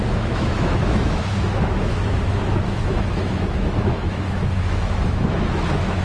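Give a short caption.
Wind buffeting the microphone over the steady hum of a motorboat's engine and water rushing past the hull, a loud, unbroken rumble.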